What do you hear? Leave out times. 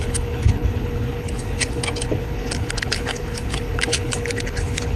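Metal scraper blade chipping broken back-glass fragments off an iPhone 12 Pro Max: faint, irregular scrapes and small clicks that come and go throughout. A faint steady hum runs underneath.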